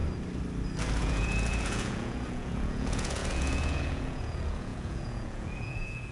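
Street traffic: engines of motorbikes and cars running close by with a low rumble, and three passing surges of noise. A short high squeak repeats every couple of seconds.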